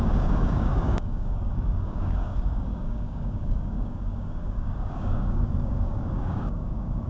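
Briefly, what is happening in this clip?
Car driving, heard from inside: a steady low rumble of tyres and engine on the road.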